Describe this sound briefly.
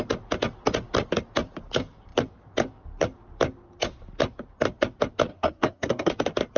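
Two sticks drumming on a plastic flying disc used as a makeshift drum: a few single taps.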